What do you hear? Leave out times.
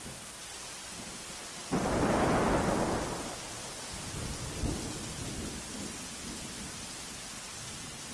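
Heavy rain pouring steadily, broken by cracking thunder.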